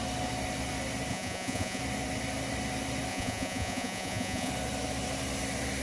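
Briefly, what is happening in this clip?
12 V DC fan of a bucket swamp cooler spinning up as it is switched on.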